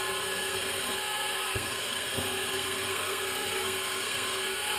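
Titan TM25V milling machine's spindle and 1000-watt motor running steadily, a 5 mm high-speed steel drill turning in its drill chuck, with a steady hum and whine. Two short clicks a little under two seconds in and about half a second later.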